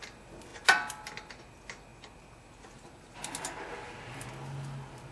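A ratchet with a 16 mm socket breaking a rusted-in front brake caliper bolt loose: a sharp metallic crack with a brief ring about half a second in, then light ratchet clicking, with a second cluster of clicks about halfway through.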